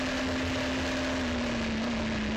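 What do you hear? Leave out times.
A Formula 3 car passes at speed.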